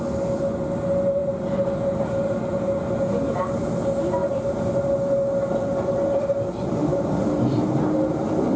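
Keihan Ishiyama-Sakamoto Line electric train running along the track, heard from inside its rear cab: steady running noise with a whine that fades about six and a half seconds in and gives way to a lower tone.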